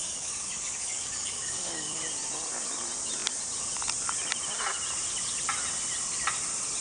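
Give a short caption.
Steady high-pitched insect drone with birds calling over it.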